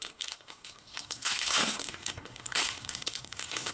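Foil Pokémon booster pack wrapper being torn open and crinkled by hand, in irregular bursts of crackling.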